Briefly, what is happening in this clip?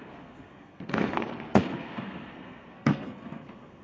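Aerial fireworks going off.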